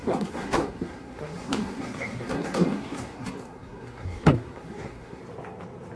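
Classroom bustle as students move about: scattered knocks, clicks and shuffling, with one sharp knock about four seconds in, over a steady low hum.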